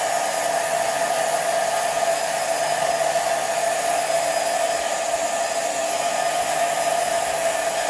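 Handheld heat gun blowing steadily: a rush of air with a steady motor whine, heating an epoxy-like finish on a wood trim panel to soften it for scraping off.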